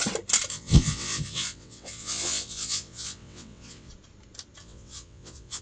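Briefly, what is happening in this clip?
Small Kershaw 2032 Esteem slipjoint pocket knife being handled: sharp clicks of the blade snapping on its double detent as it is opened and closed.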